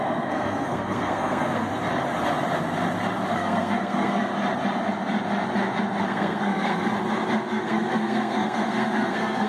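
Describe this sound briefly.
Tractor's diesel engine running.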